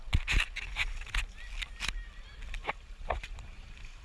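A handful of sharp knocks and slaps on water, the two loudest close together near the start and a few lighter ones later, from paddle boarding: paddle and board striking the water and each other.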